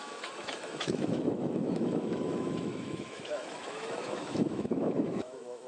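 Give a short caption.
Golf cart driving.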